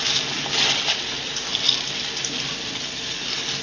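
Water at a rolling boil bubbling and hissing in a steel pot. Handfuls of basmati rice are dropped into it and patter into the water, a little louder in the first second or so.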